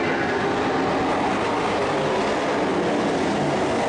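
Engines of several dirt-track racing pickup trucks running at speed together, a loud, steady, dense rumble.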